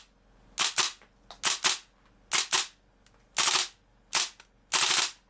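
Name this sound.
airsoft gun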